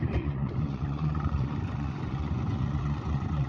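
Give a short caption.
Tractor diesel engine running steadily under load while it drives a tractor-mounted soil loader lifting earth into a trailer.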